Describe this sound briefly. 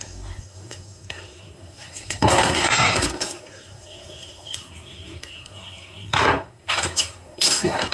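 Handling noise of plastic smartphone back covers, a battery and a metal pry tool clacking and scraping against each other and a wooden table: scattered clicks and knocks.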